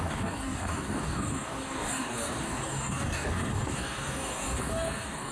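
Diesel engine of a front-loader garbage truck running at low speed as the truck creeps forward, a steady low rumble.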